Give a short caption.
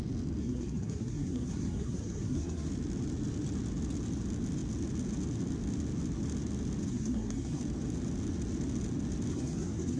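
Inside the cabin of a Boeing 737 jet airliner taxiing: a loud, steady rumble of the jet engines and the rolling airframe, with a faint steady high hiss, not rising in pitch or level.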